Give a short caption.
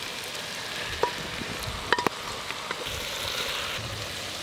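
Meat and carrots sizzling in a pot over a wood fire while a wooden spoon stirs them.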